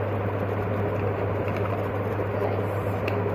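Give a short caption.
Steady room noise: an even hiss over a constant low hum.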